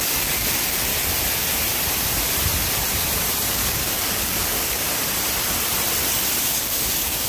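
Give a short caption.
Steady rushing hiss of a waterfall's falling water and spray.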